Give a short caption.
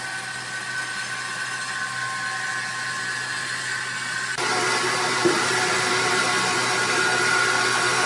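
Sawmill machinery running steadily, with a constant hum.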